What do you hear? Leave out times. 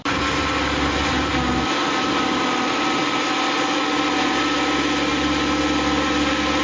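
Shantui crawler bulldozer's diesel engine running steadily under load as it pushes dirt. Its deep rumble fades and comes back a few times as the load changes.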